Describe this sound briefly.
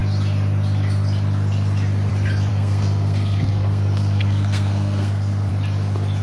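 Aquarium filter running: a steady low hum with water trickling and dripping into the tank as a patter of small irregular drips.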